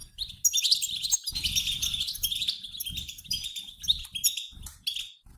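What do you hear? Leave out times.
A mixed flock of European goldfinches, males and females, twittering and chattering together, like a flock in flight.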